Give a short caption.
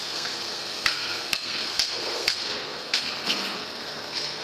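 Steady machinery hiss from a tilted rotary drum discharging grey dross into a cart, broken by sharp metal knocks and scrapes as steel rods strike and scrape the drum's mouth.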